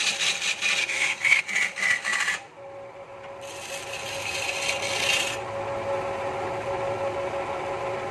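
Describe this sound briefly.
Wood lathe spinning a large wooden stool blank while a hand-held turning tool cuts and scrapes the rotating wood, a rapid rasping over the motor's steady hum.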